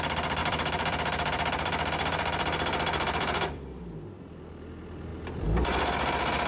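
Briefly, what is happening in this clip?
Skid-steer-mounted hydraulic post driver hammering a wooden fence post into the ground with rapid, continuous blows.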